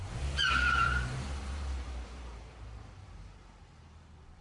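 Car pulling away: a short tyre squeal about half a second in over a low engine rumble that then fades out.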